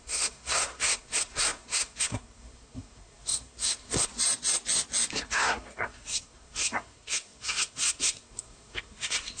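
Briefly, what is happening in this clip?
Charcoal pencil shading on paper.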